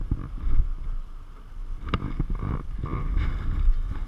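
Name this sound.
camera handling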